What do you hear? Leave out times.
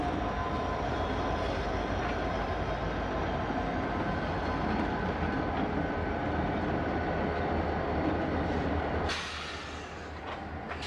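Diesel freight locomotives passing close by, their engines running with a deep rumble and a thin wheel squeal on top.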